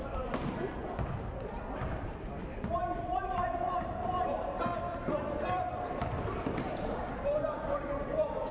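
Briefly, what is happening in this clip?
Basketball dribbled on a hardwood gym floor during live game play, the bounces echoing in the gym, under a steady wash of voices from players and spectators.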